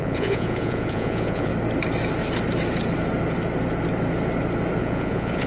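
Steady low hum inside a car cabin, with a few faint rustles and clicks about half a second and two seconds in as a drink cup is picked up.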